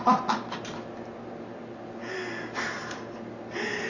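A man laughing: a few quick laugh pulses in the first half second, then two long, breathy exhaled laughs a little past the middle.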